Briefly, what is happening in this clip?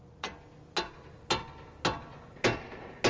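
Heavy hammer striking a pickle fork (tie rod separator) driven between the outer ball joint and the steering knuckle to pop the joint loose.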